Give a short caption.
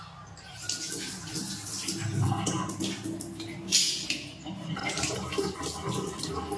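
Kitchen tap running into a stainless steel sink while eggs are rinsed by hand.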